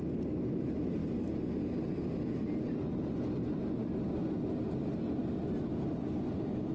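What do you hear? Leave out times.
Steady low rumble of a jet airliner's cabin in flight: engine and airflow noise heard from a window seat, unchanging throughout.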